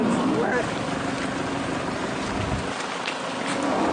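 Steady outdoor background noise with a short voice in the first second and a single click a little after three seconds in.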